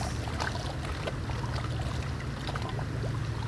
Schiemond, Rotterdam, Nederland - Lloydkade.
The sound of small waves against the dock.
Binaural recording.